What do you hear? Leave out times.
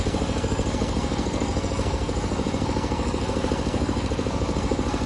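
Large table circular saw running steadily with its drive machinery, a continuous loud hum with a fine rapid beat underneath and no letup.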